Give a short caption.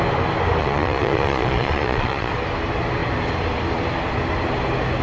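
Airliner engines running on the ground.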